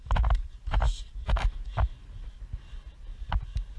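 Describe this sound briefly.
A pony's hooves thudding on turf at a canter, picked up close by a camera worn on the rider.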